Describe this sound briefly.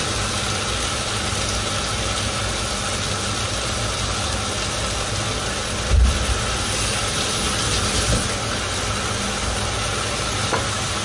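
Chopped onion, garlic and curry spices sizzling steadily in hot oil in an enamel pot while being stirred with a spatula.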